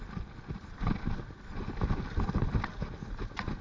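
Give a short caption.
Mountain bike riding fast down a wet dirt singletrack: tyres on the trail and the bike and camera rattling over bumps in irregular low thuds.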